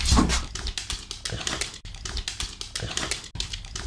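Beagle moving about just after drinking from a toilet bowl: a run of soft, quick clicks, several a second, with no water sounds.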